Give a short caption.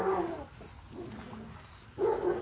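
American bully puppies growling at each other while play-fighting.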